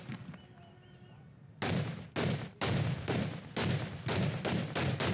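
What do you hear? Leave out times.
Homemade explosive charges going off as they are struck with hammers, in the exploding-hammer tradition.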